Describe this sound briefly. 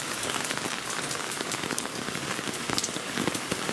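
Steady rain pattering on a surface, a dense, even hiss of many small drops.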